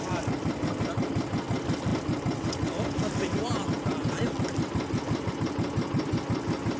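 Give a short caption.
Small engine of a motorized outrigger boat (bangka) running steadily under way, a rapid, even putter.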